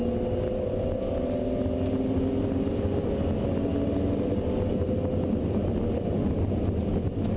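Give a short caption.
BMW E36 M3's straight-six engine running hard on track, heard from inside the cabin. The engine note climbs as the car accelerates and drops back at gear changes and lifts, several times over.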